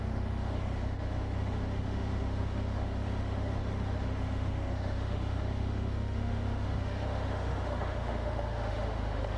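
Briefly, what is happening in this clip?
BMW R1200 GSA's boxer-twin engine running steadily under way, with tyres rolling over a gravel road.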